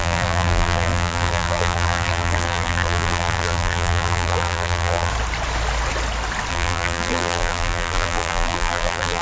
Among the trees along the gently flowing Caol stream behind the Russagh Mill Hostel, Skibbereen.
Recorded onto a Zoom H5 with an Audio Technica AT2022 on a Joby Gorillapod wrapped around a tree.